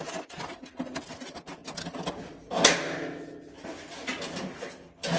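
Steel accelerator cable being fed by hand through the dashboard of a VW Beetle, scraping and clicking against the metal. There is one louder, longer scrape about two and a half seconds in.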